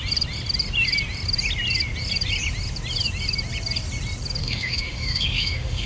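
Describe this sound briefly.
Steady nature ambience: a rapid, evenly pulsing insect chorus with many short bird-like chirps over it and a low rumble underneath.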